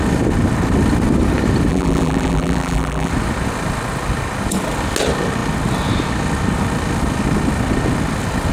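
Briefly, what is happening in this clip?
Softball bat hitting tossed softballs in batting practice.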